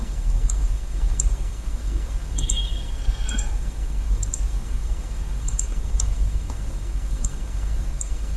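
Computer mouse buttons clicking, short, light and irregular, about one or two clicks a second, over a low steady hum.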